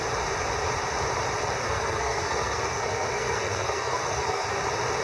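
Steady, even hiss of a TOAKS titanium capillary alcohol burner burning methanol under a pot of water that is just short of the boil.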